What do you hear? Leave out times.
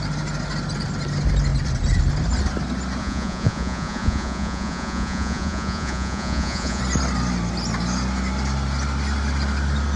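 Joyner side-by-side UTV engine running while driving.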